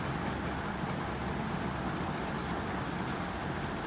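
Steady, even background noise, a constant hiss and hum with no distinct events.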